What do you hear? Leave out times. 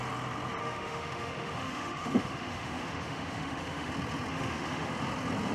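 Diesel engine of a Case skid-steer loader running and working, its pitch shifting now and then as it revs, with a few sharp knocks along the way.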